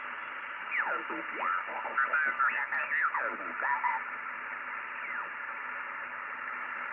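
Yaesu FRG-7000 shortwave receiver hissing with band noise as its main dial is tuned up through the 20-metre band. Between about a half and four seconds in, stations sweep past as gliding, garbled tones that rise and fall in pitch.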